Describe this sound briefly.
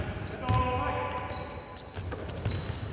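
Basketball game on a hardwood court: the ball bouncing in irregular dribbles and passes, with short sharp knocks and voices calling out, echoing in a large hall.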